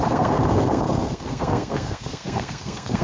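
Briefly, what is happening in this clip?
Wind buffeting the microphone, a rumbling rush that rises and falls in irregular gusts.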